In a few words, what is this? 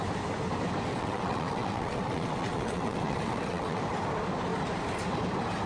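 diesel train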